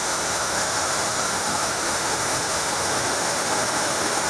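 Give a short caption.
Fiber laser cutting machine working on 10 mm carbon steel.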